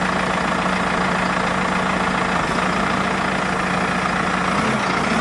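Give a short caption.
Massey Ferguson 6S.165 tractor's six-cylinder diesel engine idling steadily.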